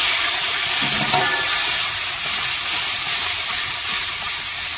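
Onion, whole garlic, green chillies and whole spices sizzling in hot oil in a kadai: a steady frying hiss that slowly gets quieter.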